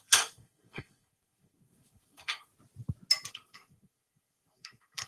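Scattered light clicks and knocks of a square softwood blank being handled and seated between a wood lathe's headstock drive and its tailstock live centre, with the lathe switched off; the sounds come in small clusters near the start, around the middle and near the end.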